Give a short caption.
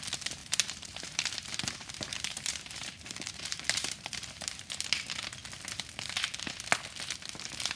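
Large wood bonfire crackling: a dense, irregular stream of sharp snaps and pops.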